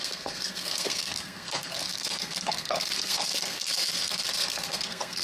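Foil blind bag and small cardboard box of a Funko Mystery Mini being handled and opened: crinkling, rustling and irregular small clicks and taps.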